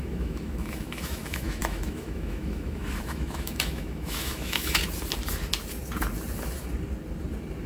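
Glossy paper album pages and a card insert being handled, with light rustles, crinkles and small clicks that thicken in the middle and stop near the end, over a steady low background rumble.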